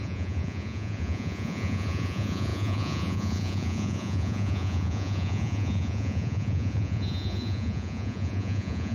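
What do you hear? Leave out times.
Steady road traffic noise from cars, scooters and trucks passing close by, with a constant low engine hum.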